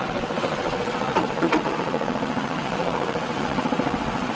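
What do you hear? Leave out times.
A fishing boat's engine running steadily with a fast low pulse.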